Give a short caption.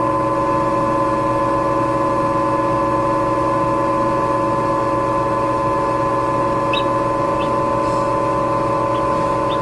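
Steady hum of an egg incubator's motor.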